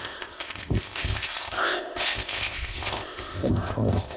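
Irregular crinkling and rustling, with a few soft low thumps.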